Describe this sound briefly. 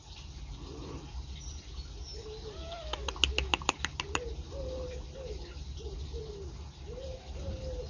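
A pigeon cooing: a long series of short, low, rolling coos, with two runs of rapid clicks.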